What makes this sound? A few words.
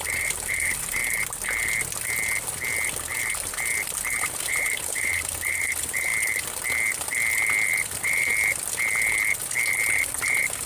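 mole cricket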